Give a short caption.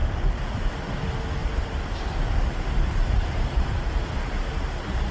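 Low, uneven rumble of a passing Great Lakes bulk freighter.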